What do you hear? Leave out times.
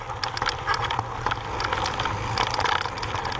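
Mountain bike ridden fast over a rocky, gravelly trail: tyres crunching over loose stones and the bike rattling with many small clicks and knocks, under a steady rush of wind and rolling noise.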